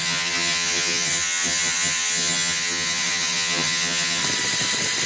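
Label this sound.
power tool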